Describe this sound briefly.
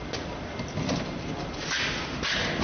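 Fold-out metal clothesline rack being pulled open from a caravan wall.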